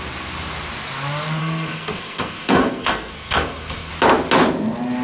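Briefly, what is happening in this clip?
Hammer striking the steel end of a finger-wheel shaft on a corn picker's husking bed, driving it to slide it forward.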